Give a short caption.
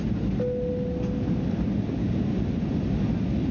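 Steady low rumble of engines and airflow heard inside the cabin of an Airbus A321-200 on approach.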